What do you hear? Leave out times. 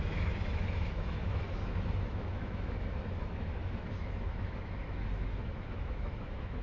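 Passenger train coaches rolling past on the rails and away, a rumbling wheel-and-rail noise that fades steadily as the train departs.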